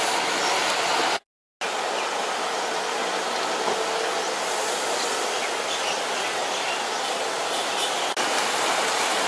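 Engines of large military cargo trucks running as a convoy drives past, a steady even noise, broken by a brief gap of silence about a second in.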